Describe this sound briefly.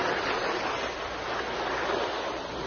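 Steady hiss of skis sliding and scraping over packed snow, mixed with wind rushing on the microphone.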